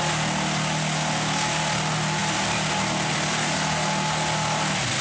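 SUV engine held at steady high revs as it churns through a deep mud pit, its spinning tyres throwing mud; the engine note drops near the end.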